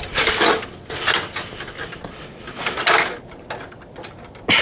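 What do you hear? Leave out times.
Irregular handling noise of tools and gear being moved: scattered knocks, clatters and rustles with a few sharp clicks.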